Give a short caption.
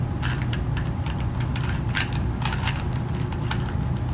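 2x2 Rubik's cube being turned by hand, its plastic layers clicking in quick irregular runs with short pauses, over a faint steady low hum.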